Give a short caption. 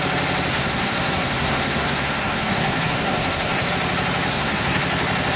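Sawmill band saw running steadily, its blade cutting lengthwise through a teak log with a high hiss over the machine's low hum.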